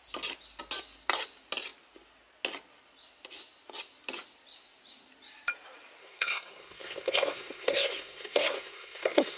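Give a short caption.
Prawns with chopped garlic and chili frying in hot oil in a wok, sizzling, while a metal perforated ladle stirs them with quick clicks and scrapes against the pan.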